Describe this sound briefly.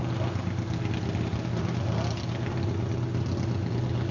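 Harley-Davidson Destroyer drag bike and a car idling at a drag-strip starting line.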